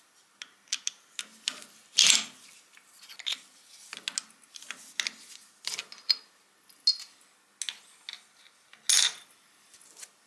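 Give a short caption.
Milling machine spindle running steadily while a drill bores a hole in a mandrel collar.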